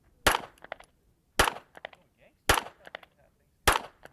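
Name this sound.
pistol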